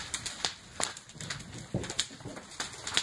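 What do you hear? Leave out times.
Fire crackling in the burning yurt: irregular sharp pops and snaps from the burning wooden frame and roof.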